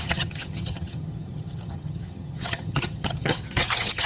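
Trading cards and a foil card pack being handled by hand: a few sharp flicks of card stock, a quieter pause, then a quick run of ticks and rustles in the last second and a half.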